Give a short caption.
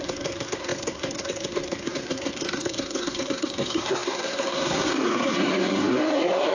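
Vintage Vespa VBB's two-stroke single-cylinder engine idling at a stop with a steady, even pulsing beat.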